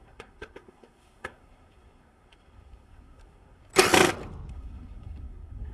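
Small clicks of a DeWalt cordless drill and its bit extension being handled, then a short loud burst of noise about four seconds in, after which the drill's motor runs with a low rumbling whir as it drives out the contactor's mounting screws.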